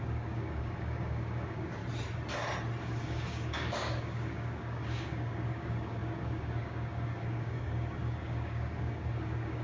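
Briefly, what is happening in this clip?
Steady low electric motor hum.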